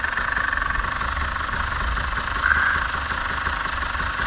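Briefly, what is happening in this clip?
Dirt bike riding along a road, its motor running steadily.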